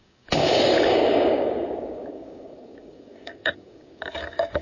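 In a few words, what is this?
bang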